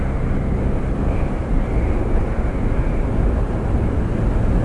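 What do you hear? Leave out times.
Honda Grom's 124 cc single-cylinder engine running hard at around 60 mph in fifth gear, under steady heavy wind noise on the helmet microphone.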